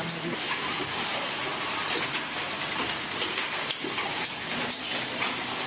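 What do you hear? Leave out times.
Bag-in-box wine packing line running.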